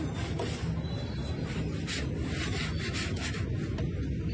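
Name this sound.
pizza peel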